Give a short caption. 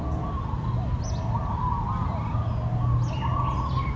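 Songbirds chirping and twittering nonstop, their calls overlapping, with a steady low background hum underneath.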